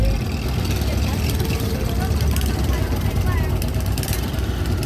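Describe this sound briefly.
Motorboat engine running with a steady low rumble and a rushing of water and wind.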